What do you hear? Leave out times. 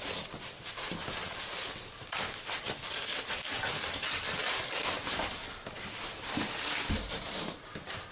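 Packing materials being handled as a heavy subwoofer is pulled from its box: its white wrapping sleeve rustling and crinkling, with foam and cardboard scraping and irregular small clicks.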